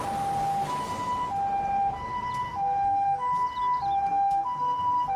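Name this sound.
ambulance siren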